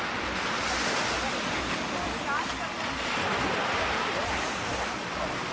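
Open sea water washing and lapping against the boat, with wind gusting on the microphone; a steady rushing wash throughout.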